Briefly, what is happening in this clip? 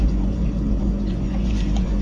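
Raw chicken being cut open and handled on a stainless steel plate: faint wet squishing and small clicks of the blade and plate, over a steady low hum.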